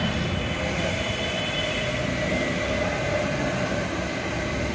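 Steady outdoor background noise: a continuous low rumble with a faint hum over it, with no distinct events.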